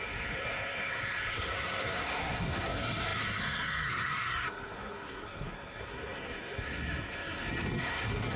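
RC model airplane's engine whining high overhead, its pitch slowly wandering as the plane flies far off. The upper part of the whine cuts off suddenly about four seconds in, and low rumbling bursts come twice.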